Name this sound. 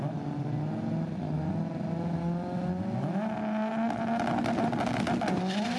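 race car engine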